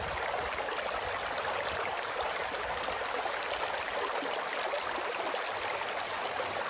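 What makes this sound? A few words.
creek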